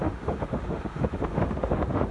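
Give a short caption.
Wind buffeting the microphone hard, a loud, constant rumble with rapid flutter, heard while filming from a moving boat.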